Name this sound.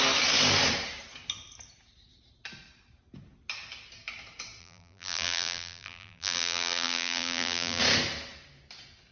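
cordless drill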